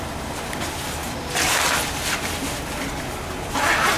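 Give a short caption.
Rustling of a dog raincoat's fabric and fasteners as it is pulled on and done up around a dog's neck and chest. It comes in short scratchy bursts, about six of them.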